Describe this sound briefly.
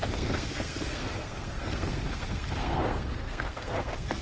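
Wind rushing over the microphone of a bike-mounted action camera on a fast mountain-bike descent. Under it, the tyres and bike rattle and knock over a rough dirt trail.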